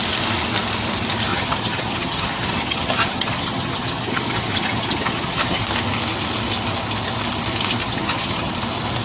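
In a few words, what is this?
frying fish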